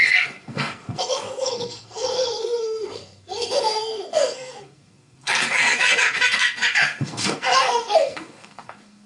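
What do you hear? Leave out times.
A baby laughing in bursts. It opens with a loud high squeal, breaks into shorter giggles.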